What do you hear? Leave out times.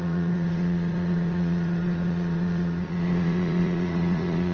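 Outboard boat motor running at a steady pitch.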